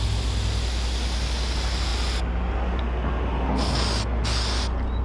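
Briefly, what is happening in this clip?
Aerosol can of white appliance epoxy spray paint hissing as it sprays.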